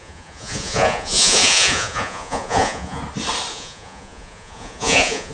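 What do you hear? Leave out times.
Blue brindle Staffordshire bull terrier snorting and huffing as it burrows its nose into the sofa cushions and blanket.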